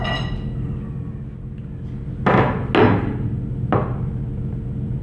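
A metal part rings briefly near the start, then metal parts and tools knock as they are handled and set down: two loud clunks about half a second apart, then two lighter knocks. A steady low hum runs underneath.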